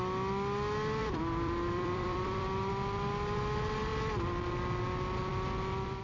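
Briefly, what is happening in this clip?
2023 Porsche 911 GT3 RS's 4.0-litre naturally aspirated flat-six at full throttle, its pitch climbing through the gears with a sharp drop at each upshift of the seven-speed dual-clutch gearbox.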